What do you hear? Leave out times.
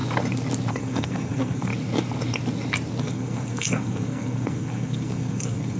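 A man chewing a mouthful of vegetable stir fry with his mouth closed: faint, many small wet clicks.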